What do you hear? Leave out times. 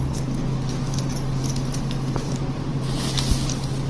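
Glass bangles clicking and clinking lightly against each other as a stack is handled.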